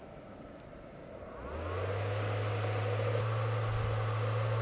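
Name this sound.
motor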